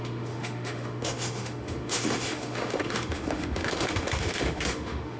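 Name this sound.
handling noise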